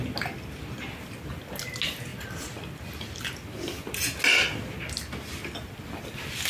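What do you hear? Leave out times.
Eating at a table: a metal spoon clinking and scraping on a stainless steel plate, with chewing and lip smacks in between.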